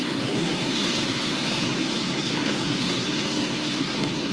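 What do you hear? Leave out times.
Chicken pieces sizzling steadily in hot oil in a non-stick frying pan on an LPG camp burner.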